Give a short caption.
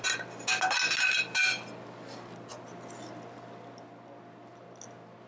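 Metal kitchen tongs clinking against pans and a plate.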